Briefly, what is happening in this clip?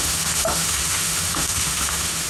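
Hot oil sizzling in a kadai as green chillies, onions and curry leaves fry in a tempering of chana dal and cumin, with scattered crackling pops.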